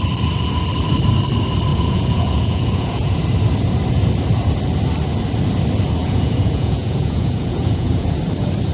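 Chengdu Metro Line 17 train pulling out of an underground station behind platform screen doors: a steady deep rumble of the moving train, with a high steady tone that fades out about two and a half seconds in.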